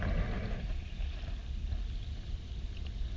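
Muffled low rumble of water moving around a camera underwater, with handling noise as the diver swims and holds the camera.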